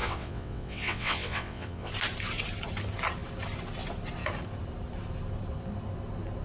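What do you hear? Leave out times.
Glossy paper instruction booklet being handled and its pages turned: scattered soft rustles and paper taps, with one louder knock late on.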